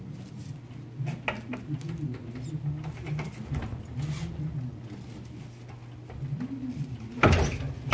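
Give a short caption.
Dry broom corn straw crackling and rustling as it is wound and pressed onto a broom handle on a wire-tensioning broom-winding machine, with clicks from the machine.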